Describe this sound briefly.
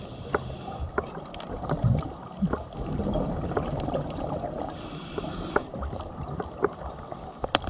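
Underwater ambience picked up by a diver's camera.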